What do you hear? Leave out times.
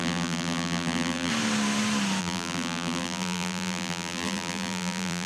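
Turbocharged diesel engine of a Limited Pro Stock pulling tractor running flat out under load. It holds a steady high-rpm drone with a high turbo whine over it.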